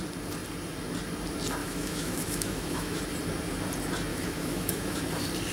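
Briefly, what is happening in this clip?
Teaspoon scraping the soft flesh out of halved kiwi skins, with soft wet squishing and a few light clicks of the spoon, over a steady low hum.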